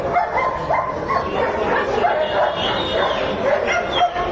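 Dogs barking and yipping, short calls following one another closely, over a busy background of voices.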